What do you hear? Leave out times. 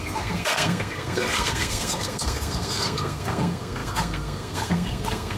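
Small metal starter parts being rubbed and clinked while washed in a metal bowl, with a few sharp knocks.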